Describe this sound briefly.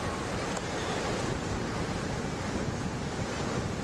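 Sea surf breaking on a beach, a steady rush of waves, with wind buffeting the microphone.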